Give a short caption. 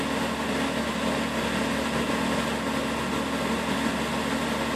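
Claas combine harvester running steadily while unloading shelled maize through its unloading auger. A constant, even machine noise with a steady low hum that does not change.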